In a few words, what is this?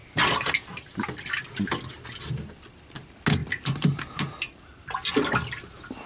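water splashing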